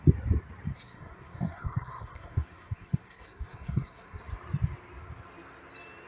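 Small birds chirping faintly again and again, over irregular low buffeting of wind on the microphone.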